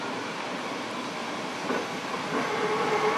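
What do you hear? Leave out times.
A motor vehicle passing by.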